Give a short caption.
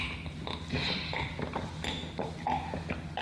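A series of faint gulps and swallows from a person drinking water from a glass mug, close to the microphone, in an otherwise nearly silent room.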